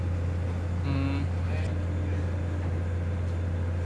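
Small oil tanker's engine running with a steady low drone, heard from inside the wheelhouse.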